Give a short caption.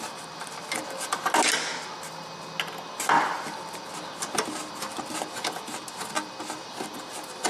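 A screwdriver working the screws out of a metal cupola window track: scattered sharp clicks and taps of the tool against the screw heads and metal.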